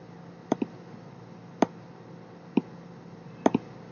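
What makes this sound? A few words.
computer mouse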